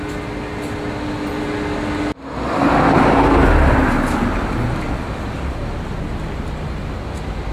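A road vehicle passing close by: the sound swells about two and a half seconds in and fades away over the next two seconds. It is heard against a steady street background, after a brief cut-out in the sound.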